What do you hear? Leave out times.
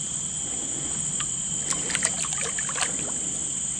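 Steady high-pitched insect chorus.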